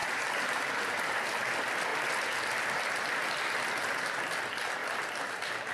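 Audience applauding: dense, steady clapping that swells up at the start and begins to fade near the end.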